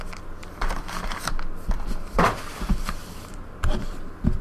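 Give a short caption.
Plastic shrink-wrap and trading-card pack wrappers being torn open and crinkled, with irregular crackles and rustling as the cards are handled.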